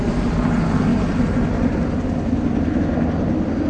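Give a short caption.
A steady engine drone with a low rumble, slowly fading away.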